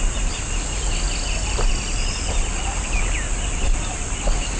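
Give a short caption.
Forest ambience: a steady high-pitched insect drone with scattered bird chirps and trills.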